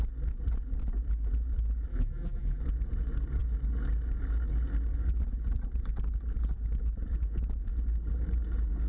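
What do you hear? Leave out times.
Mountain bike riding over a dirt singletrack trail, heard through a camera mounted on the bike: a steady low rumble of wind and vibration on the microphone, with many small irregular knocks and rattles from bumps in the trail.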